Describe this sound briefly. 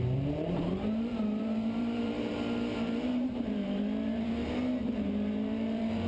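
Rallycross race car's engine heard from inside the stripped cabin, running hard under load, its pitch climbing and dropping back again and again through gear changes.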